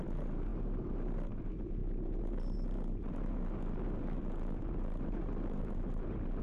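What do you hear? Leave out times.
Loud, steady wind buffeting on the microphone, mixed with the rattle and rumble of a mountain bike's knobby tyres rolling fast over a loose gravel track.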